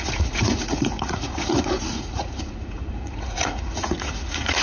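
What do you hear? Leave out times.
Cardboard shipping box being opened by hand: packing tape and wrapping torn and crumpled, with scattered sharp knocks and clicks as it is handled.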